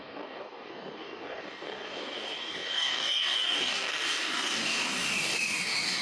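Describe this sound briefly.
Jet whine and rushing exhaust noise from a Boeing E-3A AWACS's four TF33 turbofan engines as it passes on its landing approach.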